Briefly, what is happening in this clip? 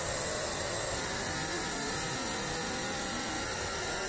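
A steady, even rushing noise with a few faint held tones.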